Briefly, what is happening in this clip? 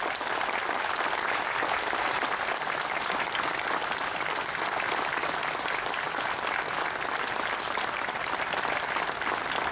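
Crowd applauding.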